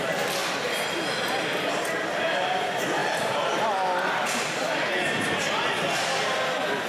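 Indistinct voices of several people talking at once, echoing in a large hall, with a few faint clicks.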